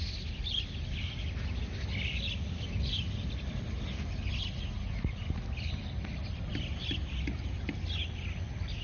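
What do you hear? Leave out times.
Birds chirping in short, repeated calls over a low steady rumble of open-air ambience.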